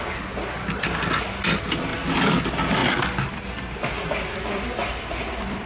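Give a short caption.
Toy trains clacking and knocking on a wooden railway track as they are pushed along and set down: irregular light clicks.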